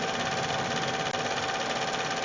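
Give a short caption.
Cine film projector running: a steady mechanical whirr with a constant whine above it.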